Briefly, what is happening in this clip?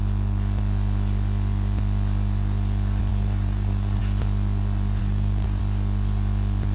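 Low, steady electrical mains hum with its higher overtones, unchanging throughout.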